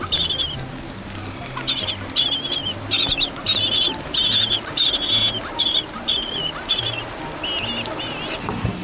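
Little blue penguin (korora) chicks begging for food: about a dozen short, high-pitched, wavering peeps in quick runs, loudest in the middle. There is a single sharp tap near the end.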